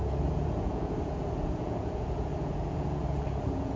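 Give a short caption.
Citybus bus running along the road: a steady engine hum and road noise.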